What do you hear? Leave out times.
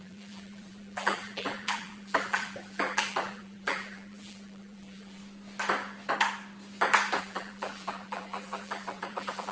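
Table tennis rally: a celluloid-type ping-pong ball clicking sharply off paddles and the tabletop in quick runs of hits with short pauses between rallies.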